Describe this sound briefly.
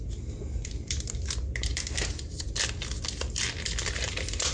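A baseball card pack's wrapper being torn open and crinkled by hand.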